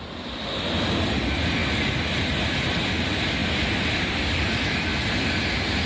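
N700 series Shinkansen bullet train passing through the station at speed without stopping: a loud rushing noise that builds about half a second in and then holds steady.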